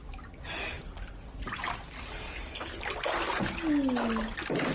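Bathwater sloshing and splashing as a child moves in a bathtub, with several separate splashes, the loudest near the end.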